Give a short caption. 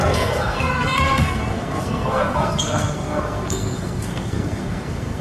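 Live basketball game sound in a gymnasium: a basketball bouncing on the wooden court amid players' and bench shouts and calls.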